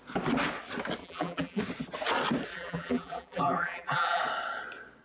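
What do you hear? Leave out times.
Cardboard shipping box being opened and unpacked by hand.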